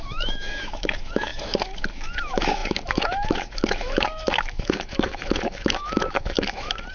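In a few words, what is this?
puppy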